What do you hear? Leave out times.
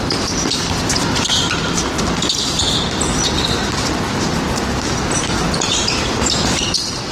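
Football being played on an outdoor hard court: a scatter of sharp kicks and thuds of the ball, with short high squeaks, over a steady background noise.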